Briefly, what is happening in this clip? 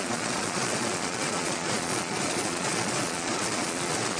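2005 Komori Lithrone sheet-fed offset printing press running: a steady, dense mechanical clatter with fast, even ticking.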